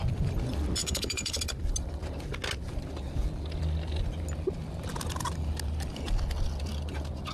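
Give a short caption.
A few sharp hammer taps.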